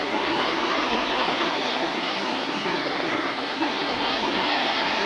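Quarter midget race cars' small single-cylinder engines buzzing together as the pack runs around the dirt oval. One car passes close about four seconds in, its engine note rising slightly as it goes by.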